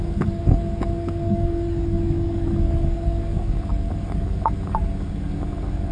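Underwater sound through a submerged camera: a low rumble with a steady hum, a thump about half a second in and two sharp ticks near the end.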